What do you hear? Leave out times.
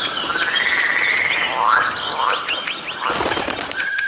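Birds chirping and calling in quick, gliding notes.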